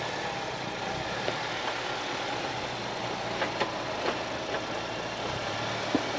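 Ford Bronco's engine idling as it crawls slowly down a rocky trail, a steady low hum. Now and then a short sharp click or pop of stones under the tyres.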